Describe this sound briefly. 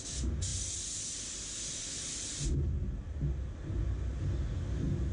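Compressed-air paint spray gun hissing as it sprays paint onto a car. It goes in short on-and-off bursts.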